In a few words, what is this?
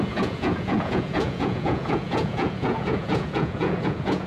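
steam locomotive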